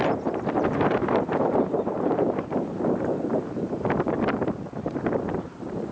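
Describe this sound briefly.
Wind buffeting the microphone in gusts.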